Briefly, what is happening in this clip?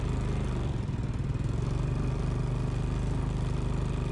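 A small engine running steadily at an unchanging pitch, with no revving.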